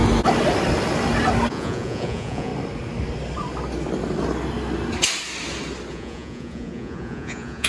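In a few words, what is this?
skid steer engine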